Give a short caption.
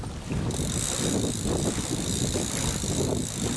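Wind buffeting the microphone in gusts.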